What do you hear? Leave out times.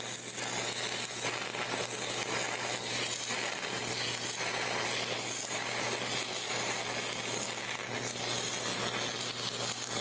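Stick-welding arc from a 1/8 inch 6011 electrode at 225 A, DC electrode positive, crackling and hissing steadily as it melts and gouges through 3/8 inch steel plate in an arc-cutting attempt.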